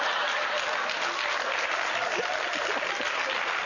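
Audience applauding steadily: dense, even clapping from a crowd, an applause break after a joke.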